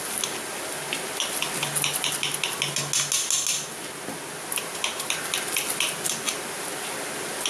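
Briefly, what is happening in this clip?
Table knife cutting through clear slime studded with foam beads on a plate: runs of sharp clicks and crackles as the blade presses through the beads and taps the plate, in clusters with short pauses.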